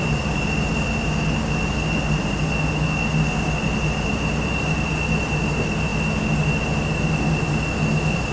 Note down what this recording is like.
General atmosphere, centered around a drone of a single gasbox, recorded with ZOOM H5 amidst industrial building block.